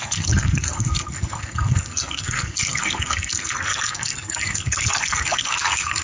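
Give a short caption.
Small sea waves lapping and trickling among the rocks of a seawall, with soft low surges as the water washes in.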